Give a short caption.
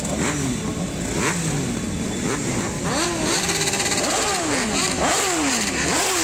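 Many motorcycles riding by in a procession, their engines running over a steady low rumble.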